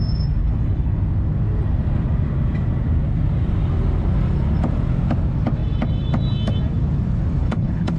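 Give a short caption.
Steady street traffic rumble.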